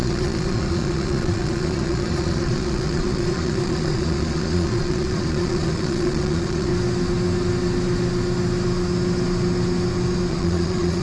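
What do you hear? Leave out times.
John Deere S670 combine's diesel running steadily while its unloading auger pours shelled corn into a grain cart, a constant machine drone with a steady hum.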